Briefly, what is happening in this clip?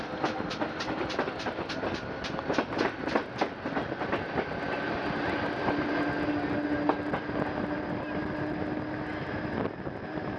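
CP 2000 series electric multiple unit heard from an open window while gathering speed: steady rolling noise with a faint motor whine rising slowly in pitch.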